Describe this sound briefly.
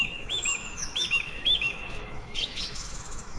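Several songbirds singing: short repeated chirps and fast trilled phrases overlapping one another.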